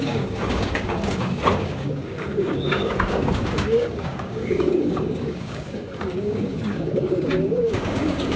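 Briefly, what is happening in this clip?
Domestic pigeons cooing, low wavering coos repeated again and again without a break, from a male puffed up in display.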